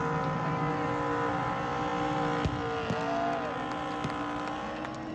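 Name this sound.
race car engine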